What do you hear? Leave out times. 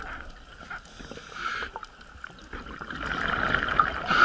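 Scuba diver breathing through a regulator underwater.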